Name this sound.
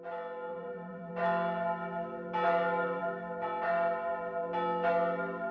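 church bell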